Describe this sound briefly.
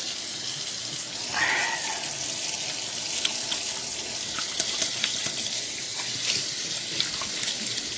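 Kitchen tap running and splashing into a stainless steel sink, rinsing grated-potato scraps toward the drain.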